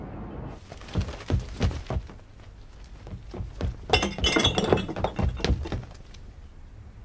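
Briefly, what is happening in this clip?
Objects clinking, rattling and knocking together as they are rummaged through in a wooden box, with dull thuds.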